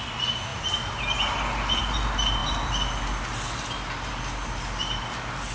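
Outdoor ambience: a bird chirping over and over, short high chirps about two a second, over a low rumble that swells about one and a half seconds in.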